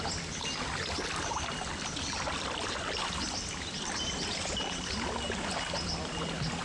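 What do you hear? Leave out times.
Kayak paddle strokes: the blades dipping and splashing, with water dripping off, in a repeating rhythm. A thin, high call repeats in short notes in the background.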